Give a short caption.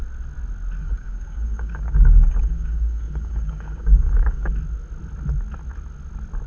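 Stand-up paddleboard paddle strokes dipping and splashing in river water at irregular intervals, over a steady low rumble of wind and water on the board-mounted camera's microphone.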